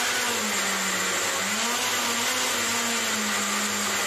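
Kenwood countertop blender motor running loudly at speed, its blades churning a jug of green vegetable mix for juice. A steady whir over a hum whose pitch dips and recovers slightly as the load shifts.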